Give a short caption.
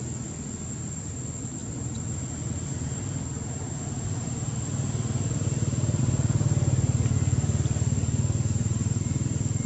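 Steady high-pitched insect drone.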